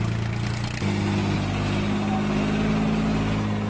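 Tractor diesel engine running steadily, with an abrupt change in its note about a second in.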